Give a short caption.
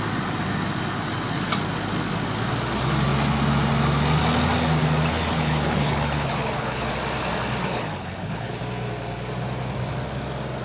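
Forage harvester engine running at steady high revs while chopped grass blows from its spout.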